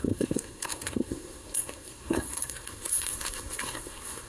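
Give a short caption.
Two cats chewing food from plastic bowls: faint, irregular short clicks and crunches of eating.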